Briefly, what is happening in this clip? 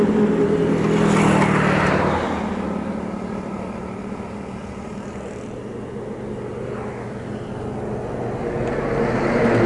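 Highway traffic going by.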